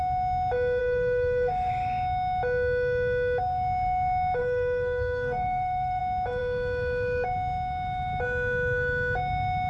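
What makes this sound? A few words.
crossing siren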